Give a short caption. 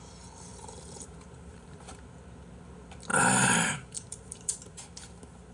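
Someone eating: faint chewing and small clicks of chopsticks.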